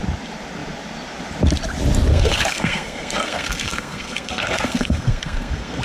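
Water splashing and sloshing in a shallow creek, in irregular bursts that start about one and a half seconds in.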